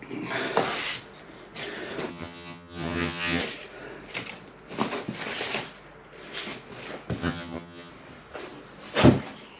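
Cardboard shipping box being handled and searched, with repeated rustling and scraping of cardboard and packing. A heavy thump comes near the end.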